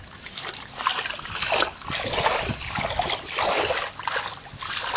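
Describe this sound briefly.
Shallow muddy water splashing and sloshing in irregular bursts as a person wades through it and gropes in it by hand for fish.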